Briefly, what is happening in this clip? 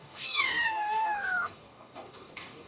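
Black-and-white kitten meowing repeatedly while held: a run of falling-pitched meows.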